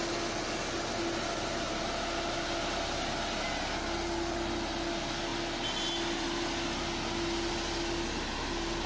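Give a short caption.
Diesel engine of a road roller running steadily as it drives over the graded earth road, a held drone over a low rumble.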